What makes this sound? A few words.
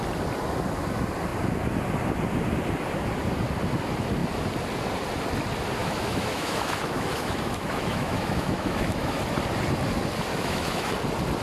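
ocean waves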